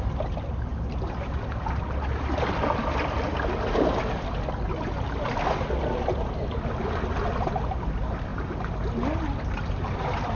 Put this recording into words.
Au bord de l'eau dans les pierres, clapotis de l'eau, circulation sur la route voisine.